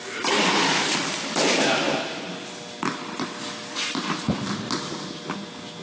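Tennis ball struck hard by a racket on a serve, ringing with a long echo around an indoor court hall, followed about a second later by a second ball strike. Then a run of lighter, sharp taps of a tennis ball bouncing on the hard court.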